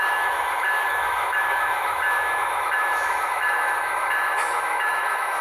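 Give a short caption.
Model diesel locomotives running on a layout: steady rolling and motor noise.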